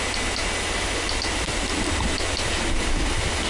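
Light computer mouse clicks, a few faint scattered ones and a sharper one near the end, over a steady low hum.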